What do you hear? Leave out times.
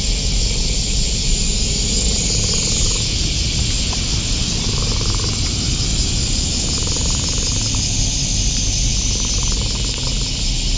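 A steady, high-pitched insect chorus drones throughout, shifting slightly in pitch a few times, over a low rumble.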